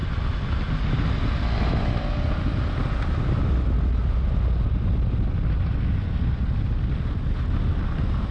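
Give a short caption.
BMW F800GS parallel-twin engine running through its stock exhaust while the bike is ridden on the road.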